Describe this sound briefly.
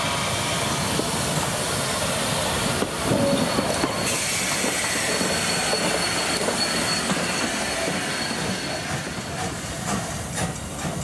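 A steam train running on the rails: a continuous rumble of wheels and rail clatter that grows slowly louder.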